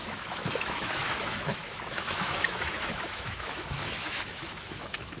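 Water splashing and churning as a beluga whale thrashes at the side of a boat, loudest through the middle, with wind on the microphone and a few low knocks.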